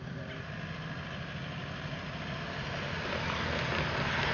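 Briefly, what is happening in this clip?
Cars driving across the level crossing and passing close by.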